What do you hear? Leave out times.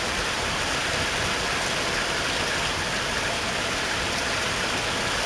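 Heavy rain falling steadily, a constant even hiss that does not let up.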